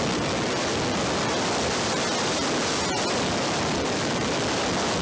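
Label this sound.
wind noise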